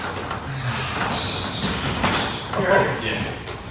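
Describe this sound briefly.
Kickboxing sparring.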